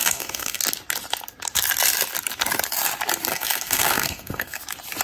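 A baseball card pack's wrapper torn open and crinkled by hand: a dense run of quick crackles and rustles, loudest about two and four seconds in, then dying down near the end.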